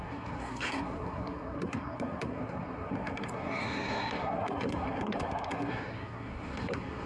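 Scattered sharp plastic clicks and knocks as a fuse is pulled from and pushed into the rear fuse box of a BMW X5 F15, replacing the fuse that the air suspension needs to work.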